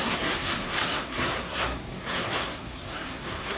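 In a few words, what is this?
IV tubing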